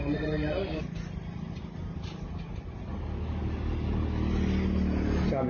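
A motor vehicle going by on the road, its engine rumble growing steadily louder over a few seconds before fading under speech.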